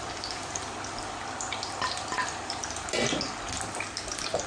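Chicken pakoras sizzling and crackling in hot frying oil as the batch is lifted out, with one sharp knock about three seconds in, the loudest sound.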